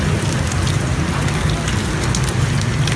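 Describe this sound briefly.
Rice-flour cake cubes and egg sizzling in hot oil on a large flat frying pan: a steady hiss with scattered sharp crackles and pops, over a steady low rumble.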